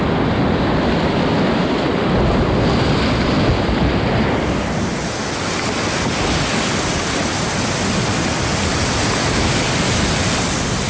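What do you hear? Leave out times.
Loud, steady rush of whitewater rapids heard from a kayak running them, the churning current close around the bow.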